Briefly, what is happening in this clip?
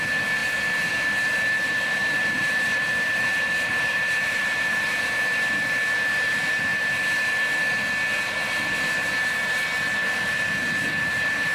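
McDonnell Douglas F-4F Phantom II's J79 turbojet being started by cartridge.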